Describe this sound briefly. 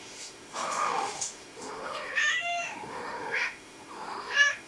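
Kittens meowing.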